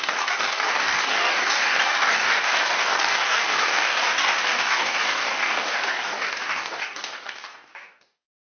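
Audience applauding, a dense patter of many hands clapping that holds steady for about six seconds, then thins out and cuts off abruptly about eight seconds in.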